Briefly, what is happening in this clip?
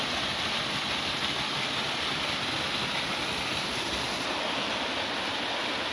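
Muddy rainwater runoff rushing through a gully and pouring over a small rocky drop: a steady, loud rush and splash of water.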